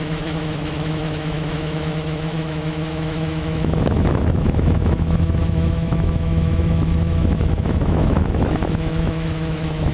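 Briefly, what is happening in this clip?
Blade 350 QX quadcopter's brushless motors and propellers humming steadily in flight, recorded by its onboard camera, with wind rushing over the microphone.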